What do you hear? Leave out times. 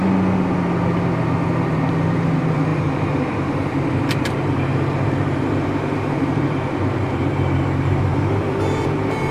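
John Deere 8335R tractor's diesel engine running steadily, heard from inside the cab while it pulls a planter across the field.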